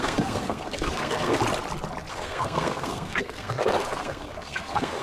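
River water gurgling and splashing around a moving canoe, with irregular small splashes.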